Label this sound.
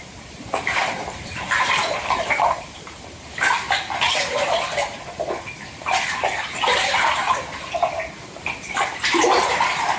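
bath water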